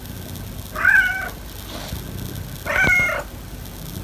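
Domestic cat meowing twice, two short calls about two seconds apart, with a sharp click during the second meow.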